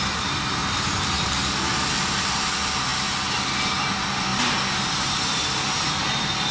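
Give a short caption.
Steady background hiss with no clear source.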